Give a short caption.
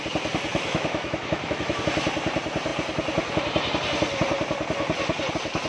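Homemade circular saw running, with a rapid, even engine-like pulsing throughout.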